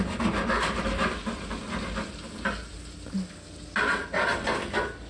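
Meat sizzling in a cast iron skillet while metal tongs scrape and turn it in the pan, with a few sharp knocks about four seconds in.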